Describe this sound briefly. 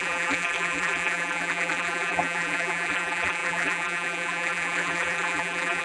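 Heavy downpour with fast-flowing floodwater across a road: a steady, dense hiss of rain and rushing water.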